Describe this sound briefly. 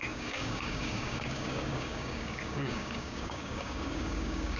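A crisp Goya Maria sandwich cookie being bitten and chewed.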